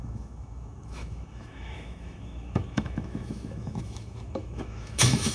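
Handling noise of a brake pad and grease tub on a wooden workbench: a few light clicks and knocks, then a short, harsh noise near the end, the loudest sound here.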